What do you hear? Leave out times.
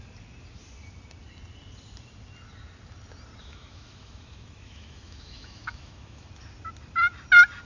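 Wooden turkey box call worked by hand.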